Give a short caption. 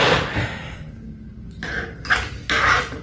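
Kerupuk crackers crunching as they are chewed, heard as short crisp crunches at irregular intervals.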